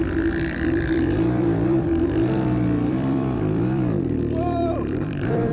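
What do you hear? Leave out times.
Single-cylinder four-stroke engine of a 2007 Yamaha YZ450F snowbike, ridden through deep powder.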